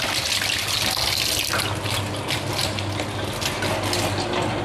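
Water running from a kitchen tap onto mutton brains in a mesh strainer as they are rinsed, with uneven splashing.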